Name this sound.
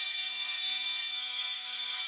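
belt grinder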